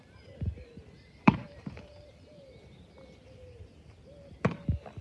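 A small ball knocking off a wall and into goalkeeper gloves in a catching drill: sharp knocks about three seconds apart, the loudest about one and a half seconds in. Birds chirp faintly.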